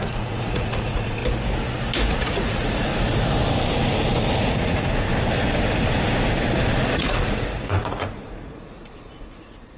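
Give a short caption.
Milwaukee cordless impact driver hammering in several short bursts at screws on an air-handler cabinet, with clicks and tool handling.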